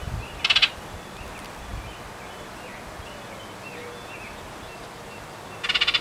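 Baltimore oriole giving a short harsh rattling chatter twice, about five seconds apart, over faint scattered chirps of other birds.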